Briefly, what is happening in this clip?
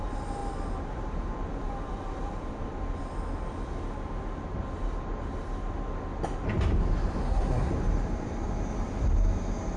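Inside the cab of a JR 415-series electric multiple unit drawing to a stop at a platform: a steady electrical hum.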